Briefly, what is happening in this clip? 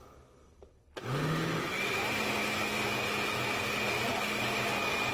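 Countertop blender running on a liquid mix of cooked quinoa, milk and eggs with a steady motor whine.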